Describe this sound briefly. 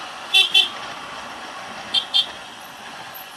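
Yamaha Nmax 155 scooter's single-cylinder engine running with wind noise while riding in traffic.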